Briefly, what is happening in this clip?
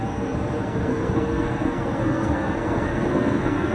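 Caterpillar D6 bulldozer's diesel engine running under load with a whistle, over the clanking of its steel tracks as it pushes across landfill trash.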